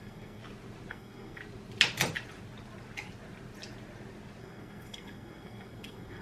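Crab leg shell cracking as it is snapped apart by hand: a few sharp cracks close together about two seconds in, with scattered small clicks of shell before and after, and a softer crackle near the end.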